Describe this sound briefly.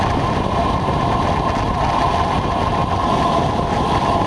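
Steady rush of wind over the camera microphone with tyre and road noise, from a road bike at speed on a paved descent.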